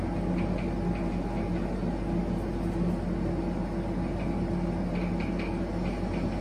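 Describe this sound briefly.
Marker pen writing on a whiteboard.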